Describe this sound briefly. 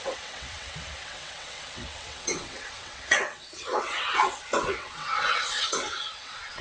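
Mushrooms, potato and onion sizzling in a wok, turned with a metal spoon that scrapes and clinks against the pan.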